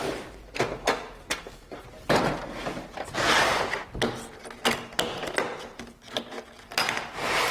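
Tool packaging and cases being handled on a wooden workbench: plastic blister packaging rustling, and plastic and metal tool cases scraping and being moved, with several sharp clicks and knocks from the cases and their latches.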